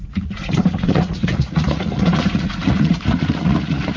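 A dense chorus of pond frogs croaking: many rapid, rattling croaks overlapping into a loud, continuous din that starts about half a second in.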